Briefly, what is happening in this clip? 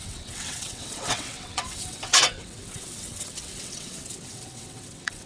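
Hands rummaging through weeds and wet mud in a shallow ditch: a low crackling rustle.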